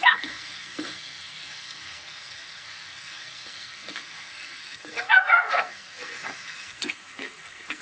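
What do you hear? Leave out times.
Tomatoes, onion and garlic sizzling in a wok as they are stirred, with a metal ladle scraping and knocking against the pan.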